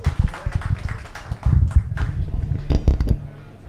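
Handling noise from a handheld microphone being lifted off its stand and carried: a run of irregular dull thumps and rustles.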